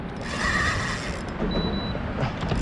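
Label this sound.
fishing reel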